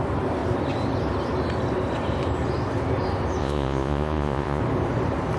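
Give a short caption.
Steady low rumble with a faint steady hum from a large steam-turbine lake freighter's machinery.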